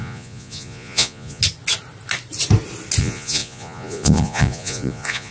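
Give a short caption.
Slime being handled and squeezed out of a small plastic bottle.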